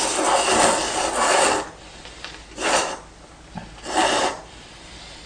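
A person slurping thick udon noodles in one go: one long slurp of about two seconds, then two short slurps about two and a half and three and a half seconds in.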